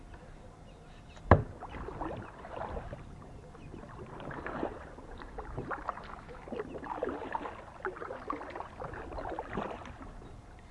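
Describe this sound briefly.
Kayak paddle strokes.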